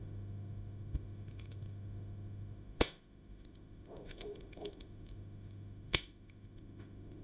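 Victorinox Bantam Swiss Army knife's tools snapping shut against the backspring: two sharp clicks about three seconds apart, the main blade about two and a half seconds in, then the cap lifter. Lighter clicks of handling come between them.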